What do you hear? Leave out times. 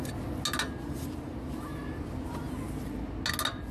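Metallic clinks of a socket and extension bar against the lug nuts of a steel wheel.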